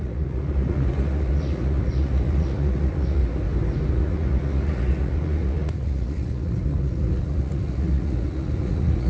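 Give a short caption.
Nissan March (Micra) hatchback driving in traffic: steady low engine and tyre rumble, with a couple of louder swells as other traffic passes.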